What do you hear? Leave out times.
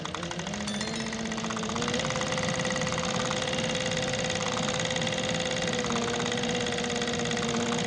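Industrial sewing machine stitching decorative cord trim onto fabric.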